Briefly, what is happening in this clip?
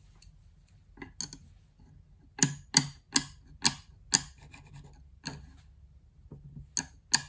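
Bamboo chopsticks being set down on and knocked against a ceramic chopstick rest on a small wooden base: about a dozen sharp clicks.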